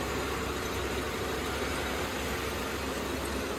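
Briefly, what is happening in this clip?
Kubota ER470 Dynamax Revo combine harvester running while it cuts rice.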